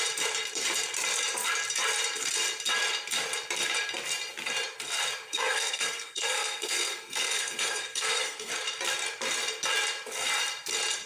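Wooden spatula stirring raw peanuts dry-roasting in a nonstick frying pan: the peanuts rattle and scrape against the pan in quick, irregular strokes.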